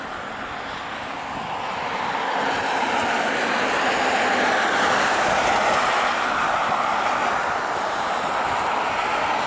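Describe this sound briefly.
Road traffic moving through an intersection.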